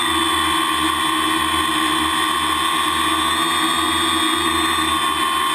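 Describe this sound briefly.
Multicopter's electric motors and propellers whining steadily, heard from the camera on the craft itself.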